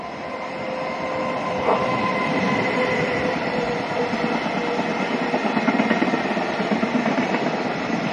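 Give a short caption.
Freight train rolling past, its wheels clacking over rail joints.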